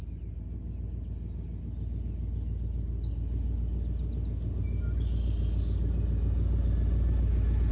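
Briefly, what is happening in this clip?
Wind buffeting the camera microphone.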